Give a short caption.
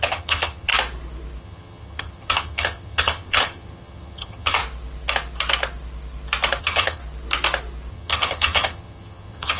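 Computer keyboard keys pressed one at a time in separate clicks and quick pairs at an uneven pace, each press stepping a debugger through the code one instruction at a time. A steady low hum runs underneath.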